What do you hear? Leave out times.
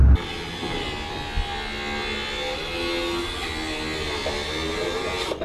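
A heavy loader's engine running steadily with a deep, loud rumble, heard from on the machine.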